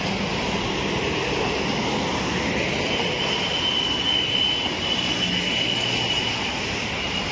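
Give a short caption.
Road traffic noise as a convoy of SUVs drives past: a steady rush of engines and tyres, with brief high-pitched tones sounding now and then.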